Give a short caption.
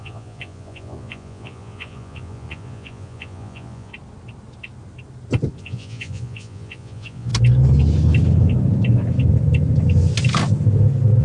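Car interior.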